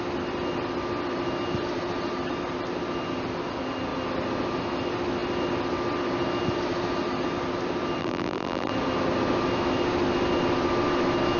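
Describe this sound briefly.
Steady industrial noise of shipyard machinery, a constant rumble with several steady humming tones over it.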